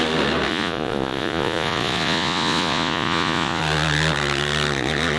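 Motorcycle engine revving, its pitch wavering up and down and then held steady for a few seconds before it cuts off abruptly near the end.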